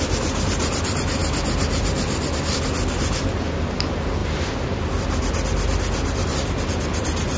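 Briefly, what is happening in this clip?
Coloured pencil shading on paper: a steady scratching of quick back-and-forth strokes.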